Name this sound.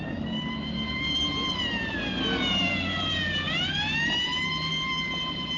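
siren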